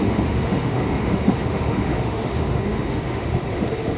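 Passenger train coach rolling over the rails, heard from an open doorway as the train runs into a station: a steady low rumble of wheels on track.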